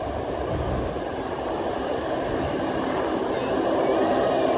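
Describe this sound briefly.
McDonnell Douglas MD-83 airliner's two rear-mounted Pratt & Whitney JT8D turbofans at takeoff power during the takeoff roll.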